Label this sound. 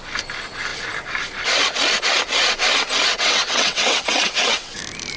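wood scraping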